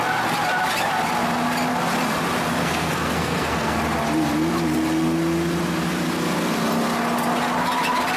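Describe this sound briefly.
Ford Contour race car's engine, heard from inside the cabin, pulling hard with its pitch rising steadily through the revs over a haze of wind and road noise.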